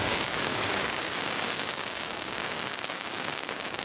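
Daytime fireworks overhead: a dense crackling of countless small reports, like hard rain, slowly thinning out.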